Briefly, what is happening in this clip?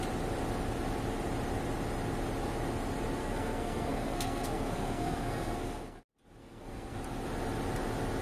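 Steady machinery hum and noise, with a few light clicks from a screwdriver and wires being handled.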